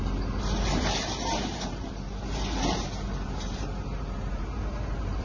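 Hidromek HMK220 excavator's diesel engine running steadily under hydraulic load while its VTN CI200 scrap shear works steel, with two loud harsh hissing, scraping bursts about a second and a half and two seconds in.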